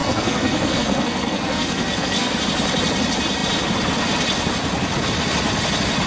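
Boeing CH-47 Chinook helicopter's tandem rotors and turbine engines running loud and steady while it lifts a heavy sling load.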